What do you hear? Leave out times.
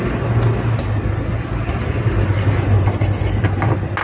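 A small brush scrubbing a graphics card's circuit board in rapid back-and-forth strokes to clean off corrosion from water damage.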